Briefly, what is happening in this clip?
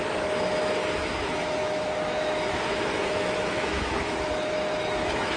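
Vacuum cleaner running steadily on carpet.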